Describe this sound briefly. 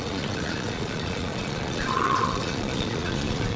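Steady background room noise with a low hum.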